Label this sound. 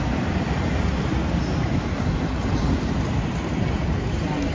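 traffic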